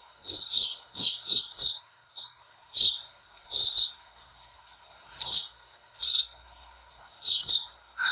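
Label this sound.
bird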